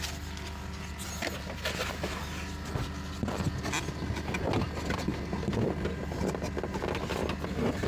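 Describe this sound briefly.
Scattered clicks, knocks and rustles of hands handling plastic bumper parts and a wiring connector, over a steady low hum.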